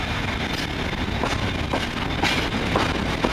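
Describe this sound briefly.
Covered freight wagons of a long freight train rolling past at low speed, wheels rumbling and clicking over rail joints, with a high wheel squeal in the background.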